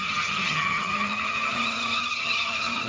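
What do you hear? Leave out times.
A turbocharged Toyota Corolla is doing a burnout.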